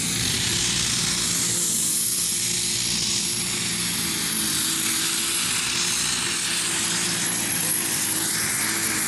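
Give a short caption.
Pulling tractor's engine run hard under load while it drags a weight-transfer sled.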